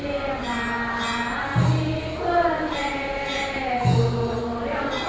Longshan Temple, 台北市, Taiwan - Chant Buddhist scriptures
Taipei City, Taiwan